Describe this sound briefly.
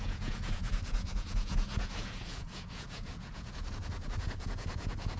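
Soft-bristled detailing brush scrubbing a perforated leather car seat wetted with leather cleaner: a faint, steady swishing rub made of rapid back-and-forth strokes.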